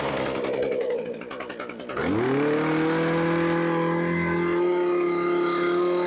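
Ryobi brush cutter's small petrol engine running roughly at low speed, then revved up about two seconds in and held at high speed with a steady high whine, easing off at the very end.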